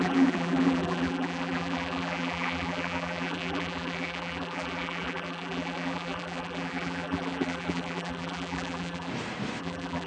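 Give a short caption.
Westbound BNSF intermodal train drifting downgrade.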